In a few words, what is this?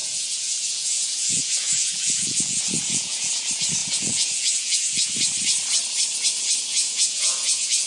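cicada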